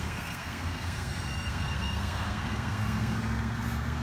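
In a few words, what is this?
vehicle engine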